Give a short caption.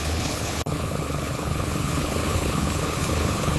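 Steady hiss with a low hum underneath from a vertical döner grill cooking a cone of chicken.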